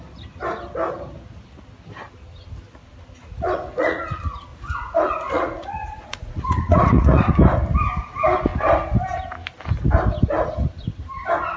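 A dog barking and whining in a run of short calls that bend in pitch, getting busier from about four seconds in. Low rumbling on the microphone comes twice in the middle.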